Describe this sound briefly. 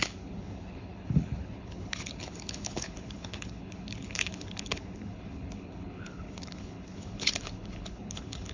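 Foil wrapper of a trading card pack crinkling and tearing as it is pulled open by hand, in irregular crackly bursts.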